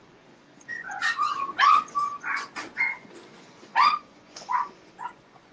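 A dog yipping and whimpering in a quick series of about ten short, sharp calls, the loudest about one and a half and three and a half seconds in.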